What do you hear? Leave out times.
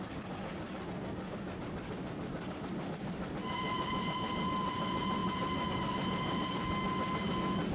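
HO-scale model trains running on the layout's track, a steady rolling noise of wheels and motors with a low hum that grows louder as the train nears.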